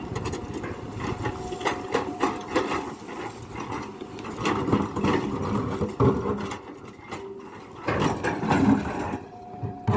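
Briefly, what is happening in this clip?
Tata Hitachi Zaxis 120H hydraulic excavator running with a steady hum, with repeated irregular scraping, clanking and crunching as its steel bucket digs into rocky soil.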